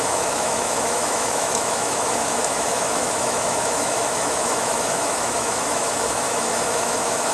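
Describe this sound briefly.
Milling machine running steadily as a helical end mill slowly feeds down into a steel pad, cutting a pocket with a continuous grinding chatter of chips, over a steady hiss from the coolant mist spray.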